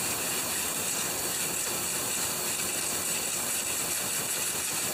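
A small piece of sandpaper rubbed by hand on a small carburetor part: faint, repeated scratching strokes that come closer together toward the end.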